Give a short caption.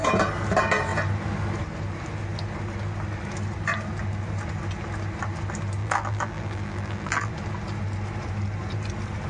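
A metal spoon stirring thick masala gravy in a steel kadhai, scraping against the pan now and then.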